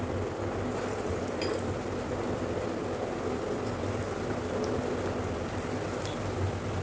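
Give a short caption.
Spinach and onion pakoras frying in hot oil in a steel kadhai: a steady sizzle with scattered small crackles, as handfuls of gram-flour batter are dropped into the oil.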